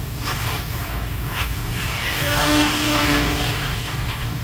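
200-size Goosky S2 electric RC helicopter in flight with a heavy resin-printed airframe, its motor and rotors giving a buzzing whine whose pitch rises and falls with the throttle. It grows louder about halfway through, over a low rumble of wind on the microphone.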